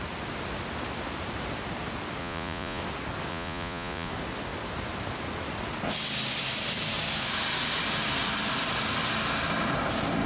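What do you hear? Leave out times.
R46 subway train moving slowly along the track with a steady rumble.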